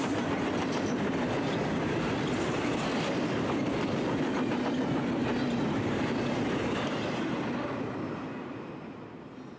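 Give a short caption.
Double-stack intermodal freight train's container cars rolling past, a steady rumble with wheels clicking over the rail joints.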